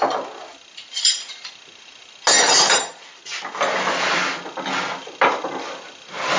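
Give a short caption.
Metal hand tools and steel rods clanking and clattering as they are picked up, handled and set down on a workbench: a string of irregular clanks and scrapes, some with a short metallic ring.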